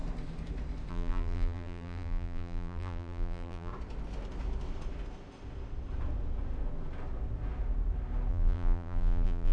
Factory Atmo
Factory Stea,punk Atmosphere
Cinematic, Travel, Buzz, Factory, Buzzing